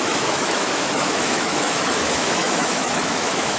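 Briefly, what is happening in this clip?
River rapids: whitewater rushing over boulders and bedrock close by, a steady, loud rush of water.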